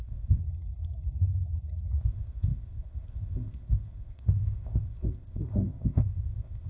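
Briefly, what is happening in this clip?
Muffled underwater water noise recorded with the microphone submerged: a steady low rumble with scattered clicks and short squeaky gurgles.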